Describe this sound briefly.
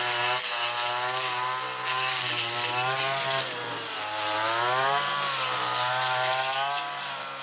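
Husqvarna 226R brushcutter's two-stroke engine running at high revs while cutting dense tall grass, its pitch rising and falling as the load comes and goes.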